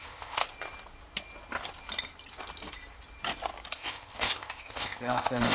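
Footsteps crunching and clinking over broken clay roof tiles and charred debris, about two or three steps a second. A man starts to speak near the end.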